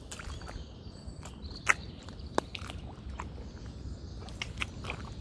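Footsteps in socks through wet mud: soft squelches and wet smacks as each foot presses into and pulls out of the mud, with a handful of sharp clicks, the loudest about one and a half seconds in.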